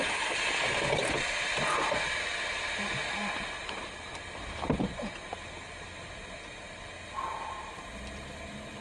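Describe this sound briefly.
Car collision heard from inside one of the cars.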